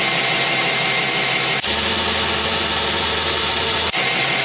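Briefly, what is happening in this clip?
2x72 belt grinder with a 2 hp VFD-driven motor, running with a steady whine and belt hiss.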